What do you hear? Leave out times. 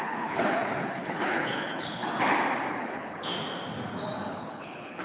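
Sports shoes squeaking on a wooden squash court floor, several short high squeaks, with a few sharp thuds of a squash ball bouncing, ringing in the hard-walled court.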